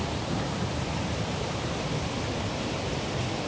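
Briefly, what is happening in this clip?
Steady rushing of a mountain gorge stream: an even wash of water noise with no breaks.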